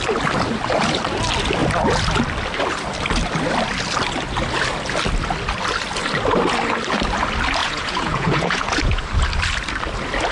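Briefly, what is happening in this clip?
Sea kayak being paddled: irregular paddle splashes and water lapping at the hull.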